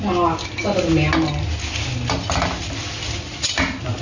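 Metal tongs clicking against a metal pot and rustling through a pile of cooked shrimp as they are lifted out, with a few sharp clicks over the steady scraping and rustling.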